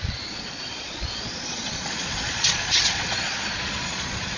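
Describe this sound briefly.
Radio-controlled cars lapping the track, their motors a faint whine that rises and falls in pitch as they speed up and slow down.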